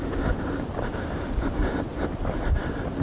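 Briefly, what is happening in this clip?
A hiker's footsteps on a dirt forest trail.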